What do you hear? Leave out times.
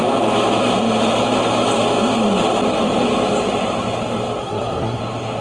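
Indistinct background voices over a steady hiss and a low, constant hum.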